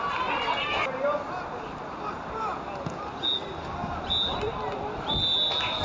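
Referee's whistle blowing for full time: two short blasts, then a longer third blast near the end. Faint shouting voices carry across the pitch underneath.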